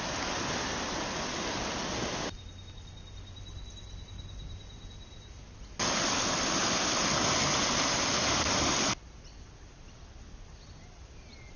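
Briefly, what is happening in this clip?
Rushing water of a creek in flood.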